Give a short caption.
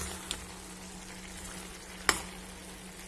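A steel spoon stirring pumpkin and grated coconut in a stainless steel pan on the stove, with several sharp clinks of the spoon against the pan over soft frying and a steady low hum.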